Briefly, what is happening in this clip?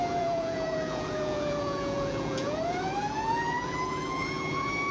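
A fire engine's siren heard from inside the cab.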